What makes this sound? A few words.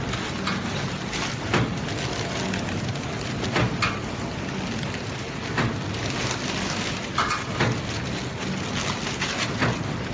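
packing machine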